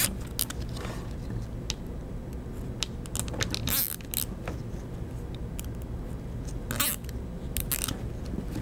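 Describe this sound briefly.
Nylon zip ties being threaded and pulled through their heads around linear bearings on acrylic plates: irregular plastic clicks and short ratcheting rattles, over a low steady hum.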